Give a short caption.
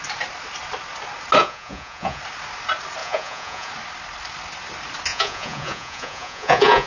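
Kitchen handling sounds: scattered clicks and knocks of a wooden spoon and a plastic spice shaker against a small steel saucepan of chicken on a gas hob.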